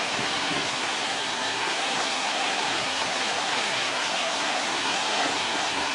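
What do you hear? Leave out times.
Rainbow Falls waterfall pouring into its pool.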